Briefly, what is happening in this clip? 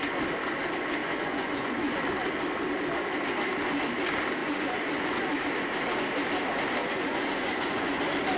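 Inside an R188 subway car running at speed on elevated track: loud, steady running noise of the train.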